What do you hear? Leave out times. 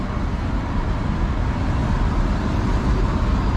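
Steady city traffic noise: a continuous low rumble of road vehicles with general street ambience.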